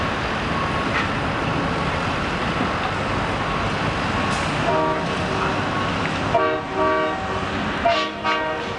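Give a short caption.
Steady din of city street traffic and heavy trucks heard from high above.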